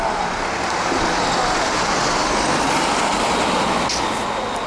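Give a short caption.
Street traffic noise, with a motor vehicle passing.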